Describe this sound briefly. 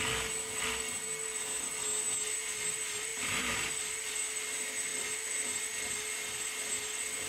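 Cordless drill spinning a wire brush against the rusty steel floor of a school bus: a steady high motor whine with scratchy grinding that swells each time the brush is pressed into the rust.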